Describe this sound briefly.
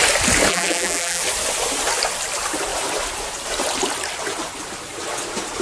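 Small waves washing in over a rocky shoreline and trickling back off the rocks.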